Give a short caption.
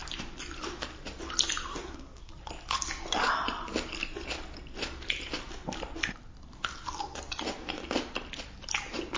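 Two people biting and chewing fresh red and green grapes close to the microphone: a steady run of juicy, crunchy bites and wet chewing with many small sharp clicks.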